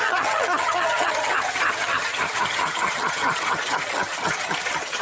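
A man laughing hard and without pause, a rapid run of about five laughs a second that eases slightly toward the end.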